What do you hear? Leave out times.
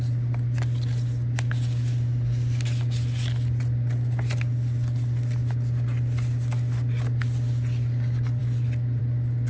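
Paper pages and tucked-in cards of a handmade envelope journal being handled and flipped: crisp rustles and soft taps.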